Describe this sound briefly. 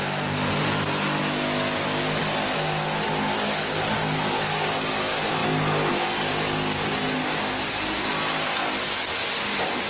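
A motor running steadily with a thin high whine over a lower drone.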